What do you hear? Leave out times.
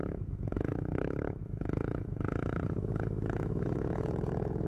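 ATV engine running steadily under load as the four-wheeler drives through deep muddy water.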